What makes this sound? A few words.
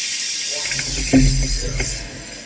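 electric motorcycle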